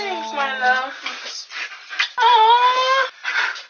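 A curly-coated dog whining in high, wavering cries, in a few bouts with the longest and loudest about two and a half seconds in. It is jumping up toward a birthday cake held just above it.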